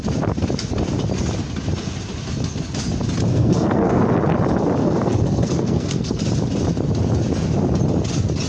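A loaded freight train of hopper wagons rolling past, a steady rumble with the wheels clacking over the rails.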